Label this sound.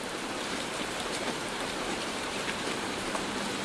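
rain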